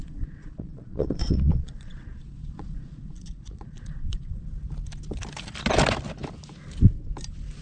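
Handling noises of a just-landed fish aboard a kayak: scattered clicks and knocks over a low rumble of wind or water. A longer rush of noise comes about six seconds in, followed by a single sharp knock.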